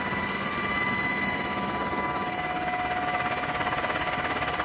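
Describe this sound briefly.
Cabin noise of a US Navy MH-60S Seahawk helicopter in flight, heard from the cockpit: a steady rotor and turbine drone with several constant high whines and a slight rapid pulsing.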